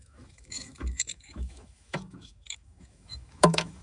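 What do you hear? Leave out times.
Hand tools clinking and scraping on the rusty steel pivot pin of a backhoe bucket: pliers and a spanner working at the pin's retainer, with irregular sharp metallic clicks and knocks.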